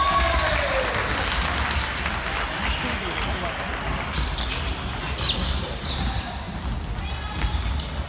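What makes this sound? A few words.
referee whistle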